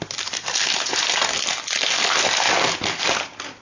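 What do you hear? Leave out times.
Foil wrapper of a Prizm basketball card pack crinkling as it is taken from the box and handled.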